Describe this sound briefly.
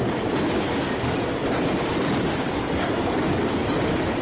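Freight train of enclosed autorack cars rolling past, its steel wheels on the rails making a steady, loud rumble.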